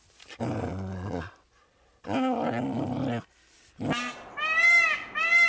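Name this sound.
dog, peacock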